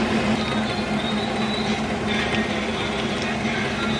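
Kitchen range hood extractor fan running with a steady low hum, over faint cooking noise from the stove as fried chicken is tipped from a pan into a pot.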